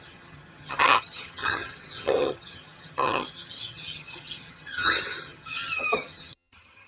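Domestic hens clucking in a straw nest box: a handful of short, separate clucks and squawks spread over several seconds, over a low steady hum. The sound cuts off abruptly near the end.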